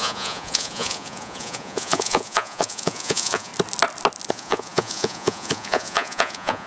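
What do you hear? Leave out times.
A large knife cutting raw meat on a wooden board with light, scattered taps.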